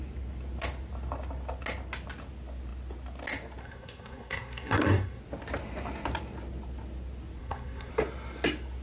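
Scattered small clicks and taps of hands handling a small circuit board and its wire leads on a workbench, with one louder knock about four and a half seconds in.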